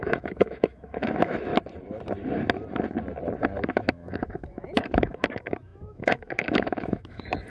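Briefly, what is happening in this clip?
Indistinct, overlapping voices of players and onlookers chattering, with frequent sharp clicks and knocks scattered through.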